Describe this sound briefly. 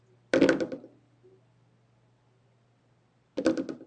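Hand tools on a work table: a faint click.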